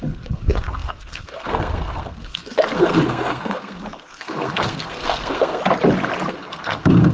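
Canoe paddle strokes in a flowing creek: water splashes and swirls with each stroke, in uneven pulses every second or two, with a few sharp knocks between them.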